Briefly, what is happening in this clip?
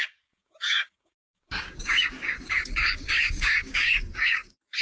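Macaque chattering.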